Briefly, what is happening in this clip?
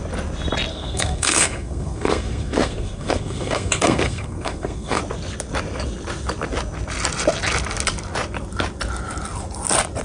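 Close-miked eating sounds: biting and chewing with crunchy bites, mouth smacks and sharp clicks scattered throughout.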